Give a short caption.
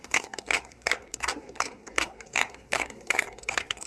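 A small group of people clapping by hand, a steady run of sharp claps with no break.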